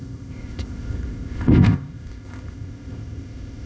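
A single loud knock, followed by a short low ring, a little under halfway through.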